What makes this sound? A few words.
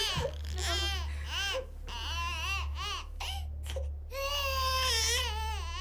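baby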